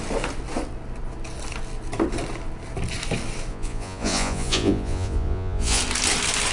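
Rustling and light knocks as items and a cardboard box are handled, then brown packing tape is pulled from a dispenser and run across the box for about a second near the end, sealing it.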